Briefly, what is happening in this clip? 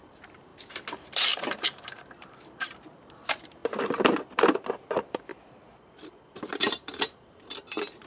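Repeated short whirring bursts from a cordless drill-driver with a socket, running bolts out of the motorcycle's swingarm and frame, between sharp clicks and clinks of hand tools and metal parts.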